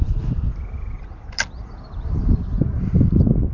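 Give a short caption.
Wind rumbling and buffeting on the microphone.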